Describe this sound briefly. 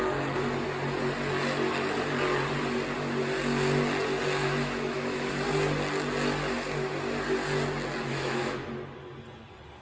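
Monster truck's supercharged V8 engine running loud and revving.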